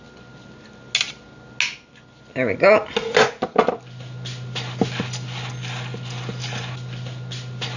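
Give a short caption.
Metal garlic press clicking and knocking against a stainless steel bowl as garlic cloves are pressed and scraped off.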